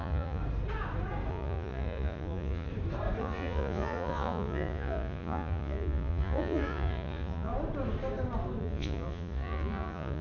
Weidengasse, Köln - Friday evening street ambience
street ambience Weidengasse Köln
(Sony PCM D50 + Primo EM172)